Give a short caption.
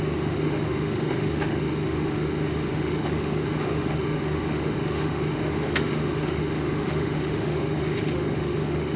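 Small engine running steadily at a constant speed, with a few sharp knocks scattered over it.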